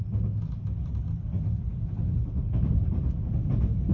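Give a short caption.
Running noise heard inside a 521 series electric multiple unit: a steady low rumble of wheels on rail.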